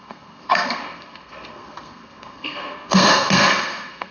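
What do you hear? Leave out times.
Hammer blows on metal, each ringing briefly: about eight strikes in groups of three, one, two and two. They are knocking the Bristol Hercules reduction gear loose from its casing so that it drops free.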